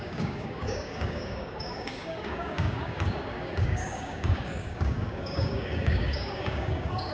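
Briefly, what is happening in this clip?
A basketball bouncing on a hardwood gym floor as it is dribbled, in irregular thumps, with short high squeaks of sneakers on the court and background voices in a large echoing gym.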